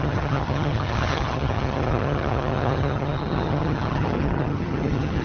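Wind buffeting the microphone in a steady rumbling roar, with the wash of sea surf under it. The sound cuts out for a moment just after the start.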